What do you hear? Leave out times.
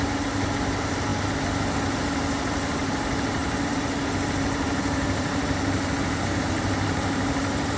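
Diesel engine and hydraulics of a Komatsu PC210 excavator running with a constant low drone as it pushes a steel sheet pile into the ground.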